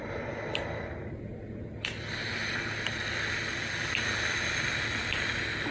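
A woman's controlled breathing: a faint slow inhale for about two seconds, then a steady, even exhale blown out through pursed lips for about four seconds, paced to a counted beat. A few small mouth clicks come through.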